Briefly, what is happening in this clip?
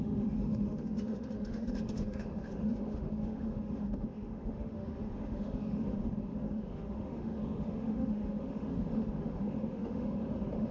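Wind rushing over the microphone of a camera on a road racing bicycle at speed, with a steady low hum under it.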